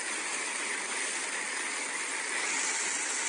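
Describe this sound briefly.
Heavy hail pelting down on a deck, a pergola roof and a garden: a dense, steady roar of hailstones striking.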